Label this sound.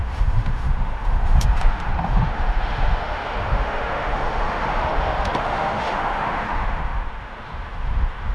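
wind noise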